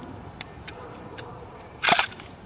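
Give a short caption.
Inexpensive stock airsoft pistol firing.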